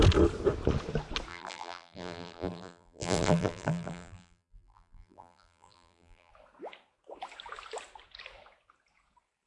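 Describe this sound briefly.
Shallow lake water splashing and sloshing in irregular bursts as a hooked rohu fish is played and landed by hand at the bank.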